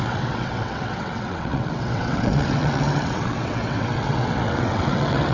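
Volvo articulated dump truck's diesel engine running with its bed raised after tipping a load of sand, steady and slowly growing louder.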